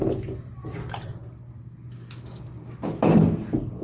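Cooking handling noises at an aluminium stockpot of chicken soup: a wooden spoon stirring and knocking in the pot, then a louder scrape-and-clatter about three seconds in as the pot is taken by its handle with an oven mitt.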